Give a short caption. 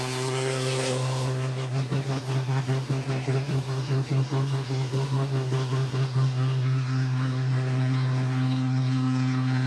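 Farm tractor's diesel engine pulling hard under full load against a weight-transfer sled.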